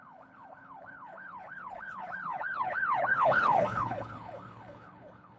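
Emergency vehicle siren in a fast yelp, about three falling sweeps a second, over a low steady hum. It swells to its loudest about three and a half seconds in, then fades as it passes by, the hum dropping slightly in pitch as it goes.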